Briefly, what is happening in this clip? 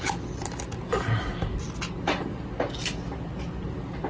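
Pokémon trading cards being handled and set down on a playmat: scattered short, soft clicks and taps over a faint steady room hum.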